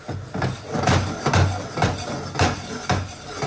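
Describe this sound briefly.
Non-stick frying pan knocking and rattling on the gas hob's pan support as it is shaken and tilted, with an egg and eggplant omelette sizzling in oil.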